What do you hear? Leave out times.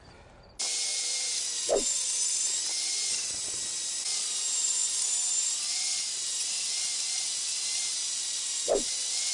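Portable band saw cutting steel bed-frame angle iron: a steady high-pitched hiss with a faint wavering whine.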